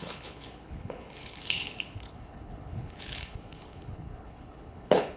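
Dry potting mix poured from a plastic scoop into a ceramic pot and pressed around a succulent with gloved fingers: scattered crunching and rustling of grit, with one sharp knock about five seconds in.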